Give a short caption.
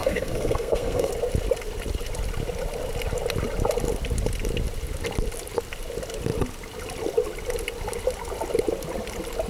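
Muffled underwater sound, heard through a camera held below the surface while snorkelling.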